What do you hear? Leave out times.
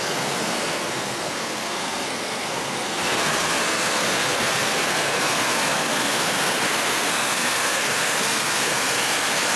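Waterfall and rocky cascade: a steady rush of white water over rocks.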